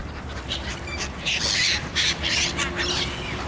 Rotterdam, Noordsingel - big birds eating breadcrumbs
seaguls, ducks and geese feasting on breadcrumbs, given by an old lady.
The Netherlands